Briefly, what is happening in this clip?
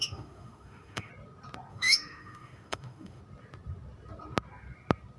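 Rosy-faced lovebirds in a cage giving short, sharp squawking calls.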